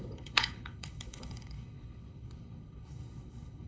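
Close handling noise of a phone and a medal being picked up: fingers rubbing and scraping, with one sharp click about half a second in and a few lighter clicks after.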